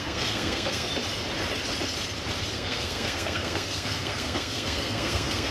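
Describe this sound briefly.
Freight train of tank wagons rolling past behind a 060-DA diesel-electric locomotive, its wheels clattering steadily over the rail joints.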